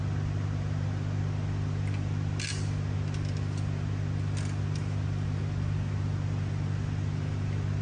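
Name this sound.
hum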